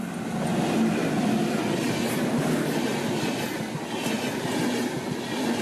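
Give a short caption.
A WAP-5 electric locomotive and its train of passenger coaches pass close by at speed.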